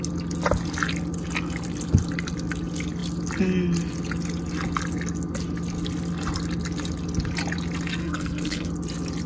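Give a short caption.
Wet squelching and dripping of a spoon stirring a thick rabbit-and-cabbage stew in a slow cooker, with scattered light clicks of the spoon against the pot, over a steady low hum.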